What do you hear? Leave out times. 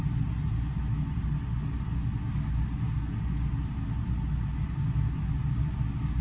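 Handheld hair dryer blowing steadily, a constant rush of air that is heaviest in the low end.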